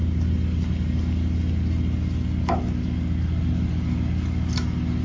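A steady low hum with two faint light taps, about three and five seconds in: a screwdriver tip touching the alternator's casing bolts as copper paste is dabbed onto them.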